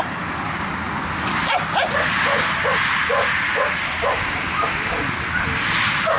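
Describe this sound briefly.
Kelpie puppy yapping in play: a few separate sharp yaps.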